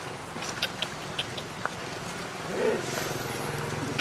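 A monkey's short call about three seconds in, among scattered light clicks and rustles, with a low steady hum coming in at about the same time and a sharp click near the end.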